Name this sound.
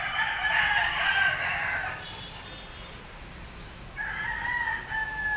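rooster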